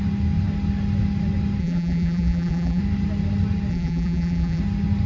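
Steady airliner cabin drone while the aircraft taxis: a low engine and air-system hum with a thin steady whine above it. Near the end, two sharp clicks about half a second apart.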